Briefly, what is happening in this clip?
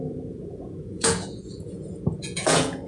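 Kitchen handling sounds while a raw octopus is worked on a cutting board.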